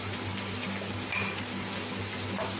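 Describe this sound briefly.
Tomato masala sizzling in a kadhai as thick cashew and melon-seed paste is emptied into it from a steel bowl, with about five sharp clicks and knocks from the bowl.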